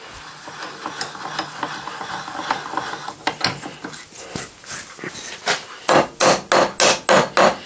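Copper-and-rawhide mallet tapping a piece of gauge steel down onto a parallel in a milling-machine vise to seat it. There is a quick run of about six sharp taps about two-thirds of the way through, then two more.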